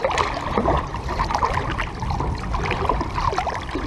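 Small waves lapping against a rocky shoreline, with irregular little splashes and gurgles.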